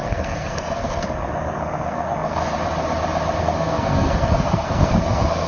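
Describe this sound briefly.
Diesel engine of a heavy tractor-trailer running slowly as it approaches with a railcar on its low-bed trailer.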